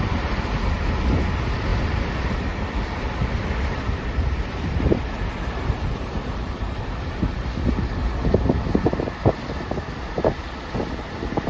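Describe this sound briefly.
Wind buffeting the microphone: a loud, uneven low rumble broken by frequent sharp gusts.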